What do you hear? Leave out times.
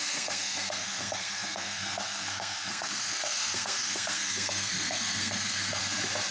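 Single-disc rotary floor scrubber running, its brush scrubbing wet, soapy concrete paving blocks: a steady motor hum under a wet scrubbing noise.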